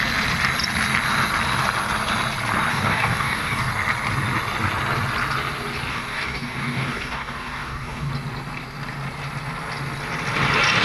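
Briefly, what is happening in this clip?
A Plarail toy Duck engine's small motor whirring as it pushes a string of wooden Thomas & Friends engines, their wheels rattling along blue plastic Plarail track.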